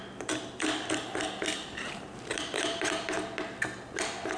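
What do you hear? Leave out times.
Knife blade scraping down the exposed pork rib bones to clean them for a French-trimmed rack.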